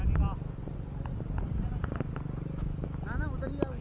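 Steady low rumble on a wearable camera's microphone, with faint clicks, under distant shouts from players out on the field, clearest near the end.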